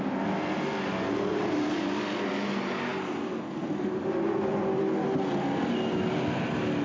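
A pack of dirt-track race trucks (small pickups) running hard around a dirt oval, their engines blending into one loud, steady drone that dips briefly about three seconds in.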